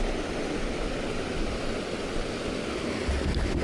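Steady rush of white water spilling over a small waterfall into the creek. A brief low rumble and a faint click come near the end.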